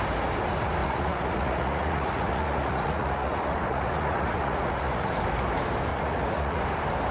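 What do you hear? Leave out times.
Steady low outdoor rumble, even in level throughout.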